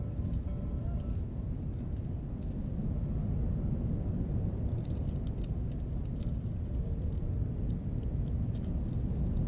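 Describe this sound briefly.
Steady low outdoor rumble with a rough, fluctuating texture.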